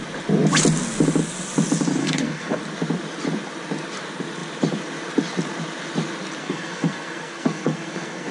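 Small waves lapping and slapping against a kayak hull in an uneven string of short splashes, with one louder splash about a second in.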